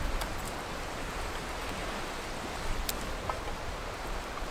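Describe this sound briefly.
Open wood campfire crackling, with a scattered handful of sharp pops over a steady hiss.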